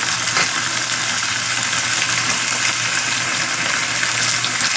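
Chicken kebab patties frying in hot oil in a pan: a faint, steady sizzle with fine crackling.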